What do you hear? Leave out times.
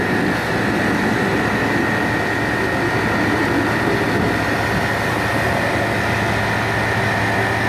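A machine running steadily: an even drone with a constant high-pitched whine over it that does not change.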